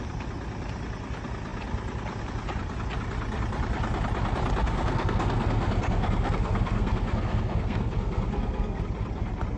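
Hino J08C inline-six diesel engine idling steadily, a low rumble that grows louder about halfway through as the microphone moves under the truck near the exhaust muffler.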